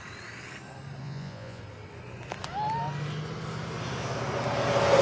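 Off-road competition truck's engine running and drawing steadily louder as it comes close, with a broad rush of noise building up near the end.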